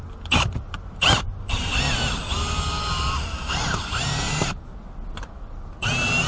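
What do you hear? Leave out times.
Cordless drill driving a Ring Cut windshield cut-out winder, reeling in the cutting line that slices through the bonding to free the windshield.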